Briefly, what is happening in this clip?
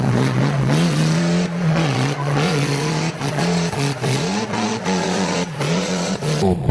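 Drift car engine revving hard, its pitch climbing and dropping again and again as the car accelerates, shifts and slides, with tyre squeal.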